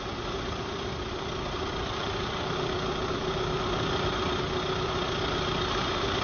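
Rover K-series eight-valve engine idling steadily and faintly, growing slowly louder, while the idle mixture screw on its integral float carburettor is being adjusted.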